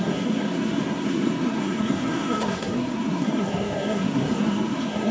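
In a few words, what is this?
hammer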